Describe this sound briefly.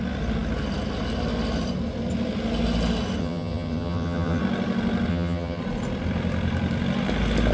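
Off-road SUV engines running at low speed as the vehicles crawl along a rough dirt track, with a few sharp knocks.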